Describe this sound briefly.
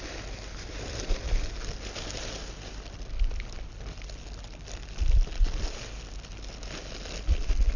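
Thin disposable plastic gloves crinkling and rustling as hands peel and handle bananas, with a few dull thumps.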